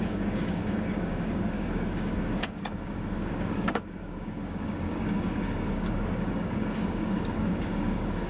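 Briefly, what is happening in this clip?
A steady low mechanical hum, with a few short sharp clicks now and then.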